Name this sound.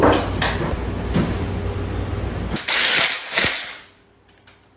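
impact driver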